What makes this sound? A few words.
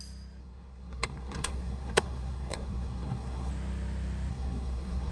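air rifle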